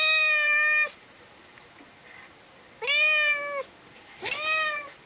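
Domestic cat meowing three times: a long meow of about a second at the start, then two shorter meows about three and four and a half seconds in.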